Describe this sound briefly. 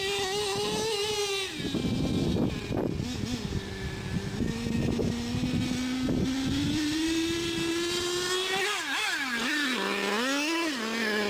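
HPI Savage SS RC monster truck's 4.6 cc nitro engine revving up and down under the throttle and dropping back to idle, over and over.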